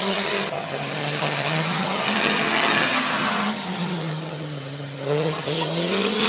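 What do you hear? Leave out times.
Engines of pre-war vintage racing cars revving hard as several cars pass one after another. The pitch climbs steadily, drops and climbs again with the gear changes.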